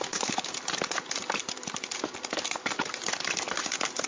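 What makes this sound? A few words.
rustling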